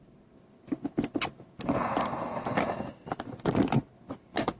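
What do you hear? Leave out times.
Handling noise from a smartphone being picked up and set back in place: a string of irregular knocks and clicks.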